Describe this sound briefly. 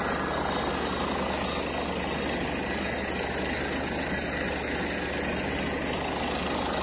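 Truck-mounted borewell drilling rig running, its engine and air compressor making a loud, steady drone.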